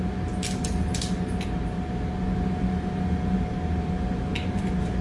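Steady hum of commercial kitchen machinery, a low drone with a thin steady whine over it. A few light clinks of a glass olive oil bottle and a spoon against a stainless steel mixing bowl come about a second in, and one more comes later.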